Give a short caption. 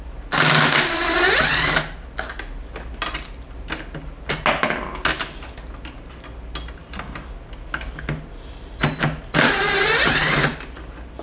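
Mac Tools ratchet wrench working a fastener on a mobility scooter's rear hub.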